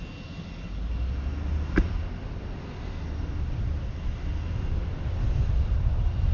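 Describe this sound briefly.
Wind buffeting the microphone of a camera on a moving car, over the car's low road rumble.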